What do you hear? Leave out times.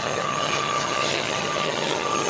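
ATR 72-600 twin-turboprop (Pratt & Whitney PW127-series engines) on final approach, a steady propeller drone with a high whining tone.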